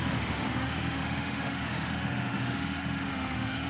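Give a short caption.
Diesel tractor engine running steadily under load as it pulls a rotary tiller through flooded paddy mud.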